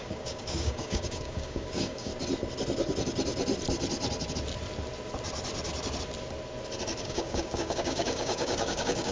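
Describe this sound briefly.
Coloured pencil shading on drawing paper: a faint, quick back-and-forth scratching of light strokes, with a couple of brief pauses.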